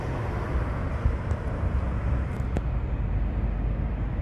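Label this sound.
ambient rumble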